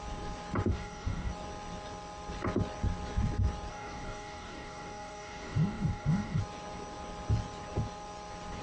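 Steady electrical hum with a few scattered knocks and thumps: two sharper knocks about a half and two and a half seconds in, then softer low bumps later on.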